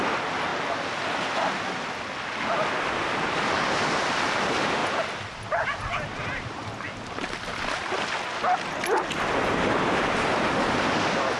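Small waves washing up the beach in slow swells, with a few short dog barks around the middle and again near the end.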